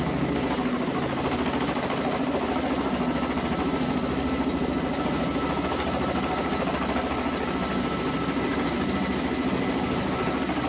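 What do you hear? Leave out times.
Kamov Ka-32A11BC coaxial-rotor helicopter hovering overhead: the steady, unbroken noise of its rotors and twin turbine engines, with a thin constant whine riding on top.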